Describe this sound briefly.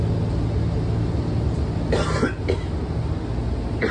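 Inside a New Flyer XDE40 hybrid diesel-electric bus under way.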